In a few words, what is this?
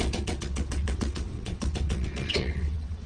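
plastic jar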